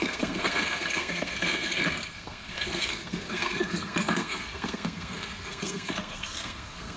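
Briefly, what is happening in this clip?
Landzie peat moss spreader, a push-along mesh drum, rolling over bare soil with a dense run of clicks and rattles as the drum turns and sifts out peat moss.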